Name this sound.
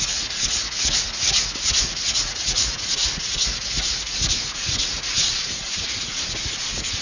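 sandpaper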